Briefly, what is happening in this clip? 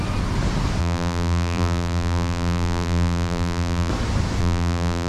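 Steady wind rumble on the microphone, with an even hiss above it and no distinct events.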